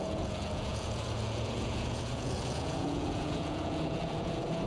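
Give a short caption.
A motor vehicle's engine running steadily.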